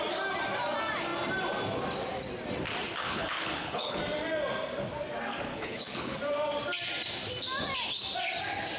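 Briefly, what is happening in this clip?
Basketball game play in a gym: a ball bouncing on the hardwood court with repeated knocks, under the scattered calls of players and spectators in a large, reverberant hall.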